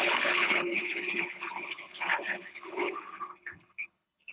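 A rush of running water for about three and a half seconds, then a few light clicks and knocks.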